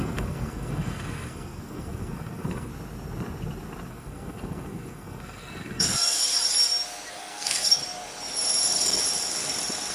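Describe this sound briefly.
Road and engine rumble inside a BMW roadster driving over a cobbled street.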